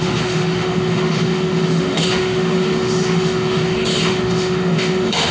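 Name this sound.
knocking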